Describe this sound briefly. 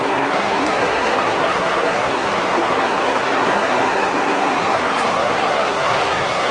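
Fast mountain river rushing over rocks.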